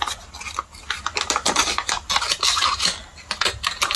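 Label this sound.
nail polish strip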